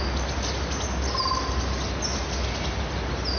Neringos sav., Lithuania - Forest Sounds
Recordist: Tamar Elene Tsertsvadze
Description: Inside Nida's forest. Birds, insects and wind passing the trees. Recorded with ZOOM H2N Handy Recorder.
3 August 2016